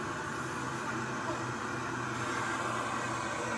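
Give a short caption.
A steady low mechanical hum under a constant noisy hiss, holding the same level throughout.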